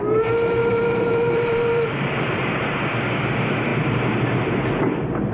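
A single long horn-like note, rising slightly as it starts and held steady for under two seconds, over a steady rushing noise that carries on after it.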